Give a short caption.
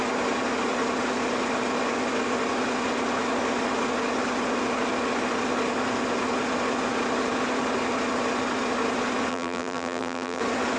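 An engine idling steadily: an even hum with one constant tone and no change in speed.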